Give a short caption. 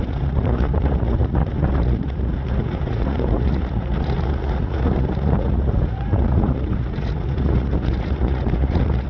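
Wind buffeting the microphone of a camera riding on a road bicycle at about 24 mph: a loud, steady rushing rumble with irregular gusts.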